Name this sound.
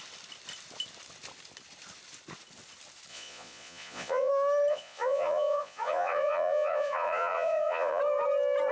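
beagle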